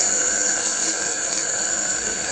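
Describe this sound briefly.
Spin motor of a homemade rotor balancing rig running the rotor at speed, a steady whine with several tones; the rotor carries two taped-on washers as deliberate unbalance weight.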